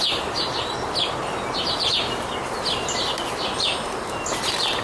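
A small bird chirping over and over, short high chirps about two or three a second, over faint steady outdoor background noise.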